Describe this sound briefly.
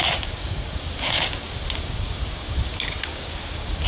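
Airsoft electric guns firing full-auto bursts: four rattling bursts of rapid shots, the first and last longest, with a short one in between.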